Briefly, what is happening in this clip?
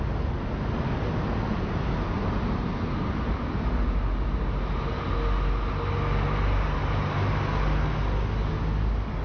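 Steady road traffic noise: a continuous rumble of vehicle engines and tyres.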